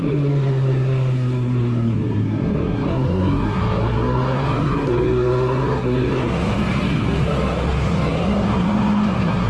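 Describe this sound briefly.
Suzuki SV650 race bike's 645 cc V-twin engine heard onboard at racing speed: revs climb and drop back at each upshift.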